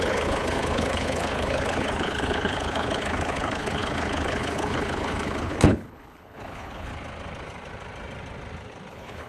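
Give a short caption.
A 2007 Hyundai Santa Fe CM's diesel engine idling with a steady clatter, louder as the engine bay is approached.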